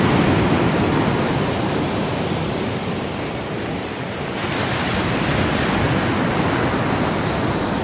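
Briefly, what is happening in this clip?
Ocean surf: waves breaking and washing ashore in a steady rush.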